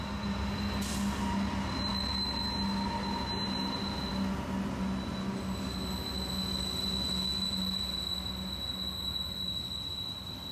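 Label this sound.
freight train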